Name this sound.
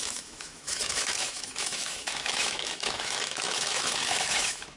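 plastic bag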